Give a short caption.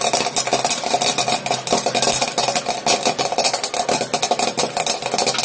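Popcorn popping in hot oil in a kadai covered with a glass lid: a dense, rapid run of pops.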